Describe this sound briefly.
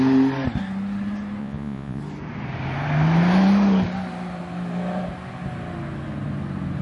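Supercars accelerating hard past one after another, among them a LaFerrari and a McLaren: each engine's pitch climbs and drops back through quick gear changes, several times over.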